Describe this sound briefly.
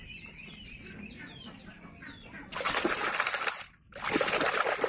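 A hand churning and splashing muddy water hard while scrubbing mud off toy trucks.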